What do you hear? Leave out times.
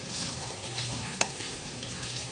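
Golden retriever puppy licking and mouthing a carrot on the floor: scattered wet smacks and short clicks over a steady hiss.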